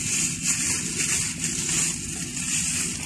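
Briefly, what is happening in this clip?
Thin plastic freezer bag holding batter crinkling and rustling unevenly as it is twisted and tied shut by hand.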